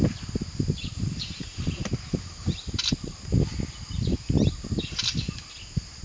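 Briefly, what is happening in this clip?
Scrubland ambience: a steady high insect drone and scattered bird chirps.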